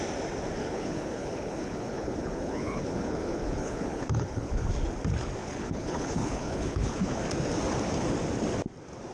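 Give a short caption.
Ocean surf breaking and washing around a kayak, with wind on the microphone.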